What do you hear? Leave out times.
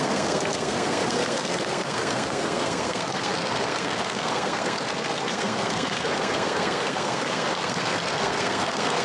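Steady rushing of flowing water, an even noise flecked with faint fine ticks.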